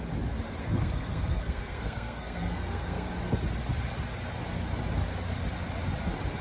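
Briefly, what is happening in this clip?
Northern Class 156 diesel multiple unit running past, its underfloor diesel engines droning low and its wheels clicking over the rail joints.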